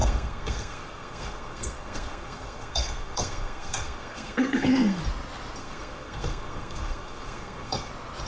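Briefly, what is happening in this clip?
A fork stirring dry graham cracker crumbs and flour in a glass bowl, making many light clicks and scrapes against the glass.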